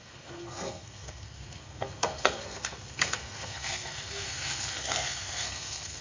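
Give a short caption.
Tiny shrimp sizzling in a frying pan as they are stir-fried, with a utensil knocking and scraping against the pan at irregular moments.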